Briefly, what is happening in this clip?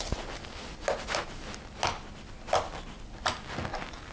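Slime being kneaded, pressed against a wooden tabletop and stretched by hand, giving off an irregular run of small crackles and pops.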